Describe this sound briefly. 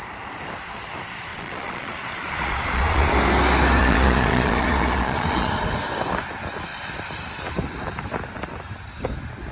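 Semi-truck diesel engines pulling away and accelerating, with passing road traffic.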